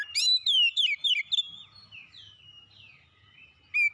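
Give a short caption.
Oriental magpie-robin singing.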